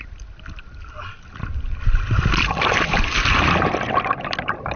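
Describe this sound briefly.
Water rushing and splashing from a wakeboard or boat on the sea.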